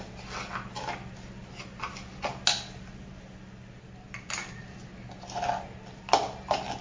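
A steel spoon scraping and clinking against a mixing bowl as flour is stirred into a batter with a little water, in irregular scrapes and taps. A steady low hum runs underneath.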